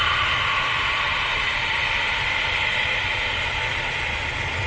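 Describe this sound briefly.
Distant Eurofighter Typhoon jet engines running, a steady rushing sound.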